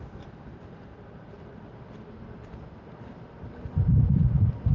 Sound effects > Vehicles
tram approaching from distance endWind
Tram approaching with a slowly accelerating speed, from an approximate distance of 100 meters. Recorded from an elevated position from at least 100 meters away, along the tram tracks, using a Samsung Galaxy S20+ default device microphone. The ending is distorted by heavy wind, the recording includes sounds of walking, of passing people. TRAM: ForCity Smart Artic X34